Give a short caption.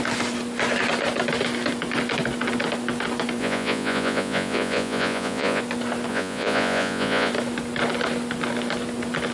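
Fingertips and nails tapping and scratching on a cardboard gift box with a clear plastic window.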